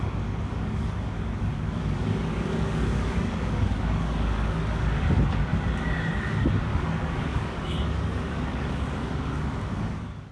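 Steady low rumble of vehicle engine and road traffic noise, with a couple of brief knocks around the middle, fading out near the end.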